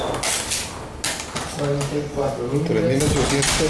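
A voice reading out numbers over light clattering and clicking of small hard objects, a few short clicks and rattles scattered through.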